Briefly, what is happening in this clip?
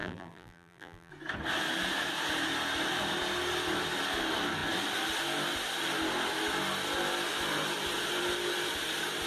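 A few light knocks.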